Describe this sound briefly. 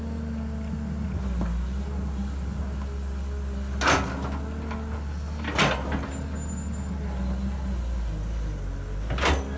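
LiuGong hydraulic excavator's diesel engine running steadily under load while its steel bucket scrapes and drags through dry dirt.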